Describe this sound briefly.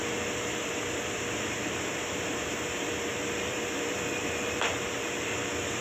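Steady background hiss of room noise, like air conditioning.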